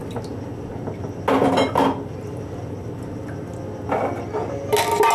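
Small metal mesh strainer knocked against the rim of a stainless steel saucepan: two sharp metal clinks about half a second apart, then a quick run of clinks with a brief ring near the end.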